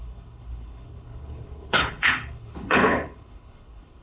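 A pool shot: the cue tip strikes the cue ball about two seconds in, then a sharp ringing click of the cue ball hitting an object ball. About a second later comes a louder knock with a short rattle as a ball hits a cushion or drops into a pocket.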